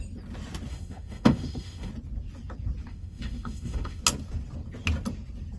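Insulated screwdriver turning a screw into a metal outlet box cover. Faint handling noise, with a few sharp metal clicks and scrapes; the loudest comes about a second in.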